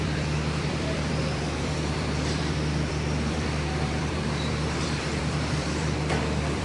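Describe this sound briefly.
Radio-controlled trucks racing around an indoor dirt track, their motors and tyres faint under a steady low hum in the hall.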